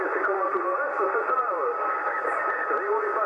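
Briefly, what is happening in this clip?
Voices of other CB operators received on upper sideband through a Yaesu FT-450 transceiver's loudspeaker. The speech comes through thin and narrow, as single-sideband radio does.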